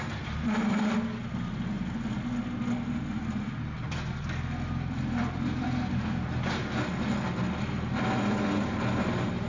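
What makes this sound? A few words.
tractor engine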